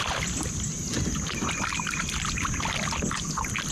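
A bass splashing into the water as it is released over the side of a boat, then a run of small splashes and drips as a hand stirs the surface. A steady high-pitched tone runs underneath.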